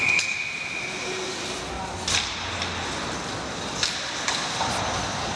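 A referee's whistle blown once at the stoppage of play: a single steady, high blast about a second long. A few sharp knocks follow over the rink's background chatter.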